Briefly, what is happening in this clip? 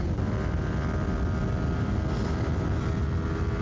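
Wind rushing over the microphone on a Yamaha sport bike at about 110 km/h in high gear.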